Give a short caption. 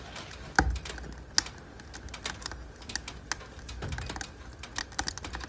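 Split logs burning in a woodstove, crackling faintly with irregular small ticks and pops and a handful of louder snaps.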